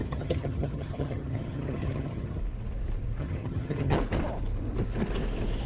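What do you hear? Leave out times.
Mountain bike riding a dirt trail: wind buffeting the microphone and tyres rolling over packed dirt, with the bike rattling and clicking over bumps.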